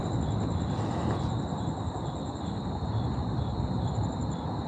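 Night insects, crickets, chirping steadily: a continuous high trill with a still higher, pulsing trill above it, over a faint low rumble.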